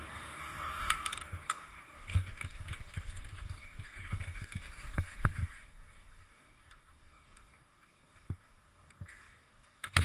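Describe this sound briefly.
Chairlift terminal machinery running with a steady hum and scattered clicks.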